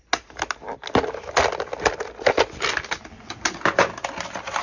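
A hard plastic parts organizer being handled and opened, with loose Wago lever connectors clicking and rattling inside as they are picked through: a run of irregular small clicks.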